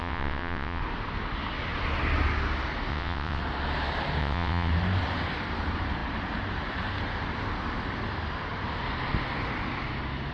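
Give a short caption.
Road traffic on a city street: cars passing one after another, each coming up and fading as a rush of tyre and engine noise, over a steady low engine hum.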